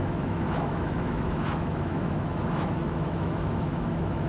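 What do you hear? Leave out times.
1976 Chevrolet Nova's engine and exhaust running steadily at cruising speed, heard from inside the cabin along with road and tyre noise; the engine note holds one pitch throughout.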